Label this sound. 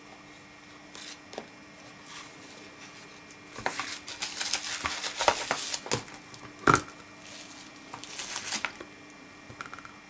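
bubble wrap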